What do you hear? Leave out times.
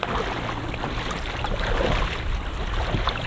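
Kayak under way on open water: a steady rush of water along the hull with irregular splashes, and wind buffeting the microphone.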